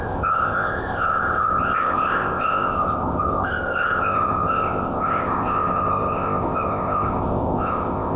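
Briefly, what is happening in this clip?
A pack of deer hounds baying continuously as they run a deer, many voices overlapping into a wavering chorus.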